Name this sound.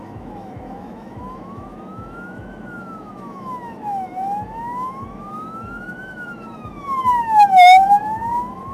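siren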